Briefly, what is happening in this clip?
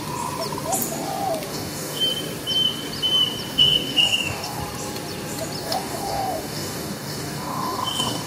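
Birds calling outdoors.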